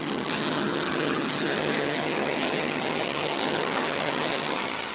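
Ocean surf: a wave breaking and washing up the sand, swelling about a second in and easing off near the end.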